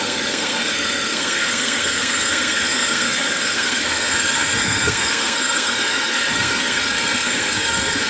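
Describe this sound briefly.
Carpet extractor running: a steady motor whine over an even rushing hiss of suction.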